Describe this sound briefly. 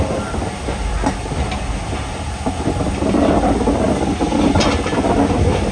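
Ride noise of a moving railway carriage heard from inside.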